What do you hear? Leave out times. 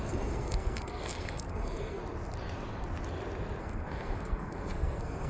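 Close-up handling noise while a small bass is unhooked from a small fishing lure: scattered sharp clicks and rustles over a steady low rumble.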